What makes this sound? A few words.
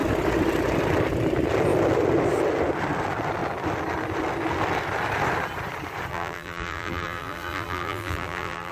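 road traffic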